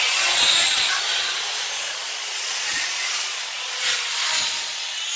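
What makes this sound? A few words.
traffic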